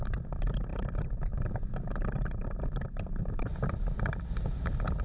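Wind buffeting a bonnet-mounted camera's microphone on the moving Mercedes G-Wagon, loud and gusty, over the low rumble of the vehicle driving on the road. It cuts in abruptly just after the start and turns hissier about three seconds in.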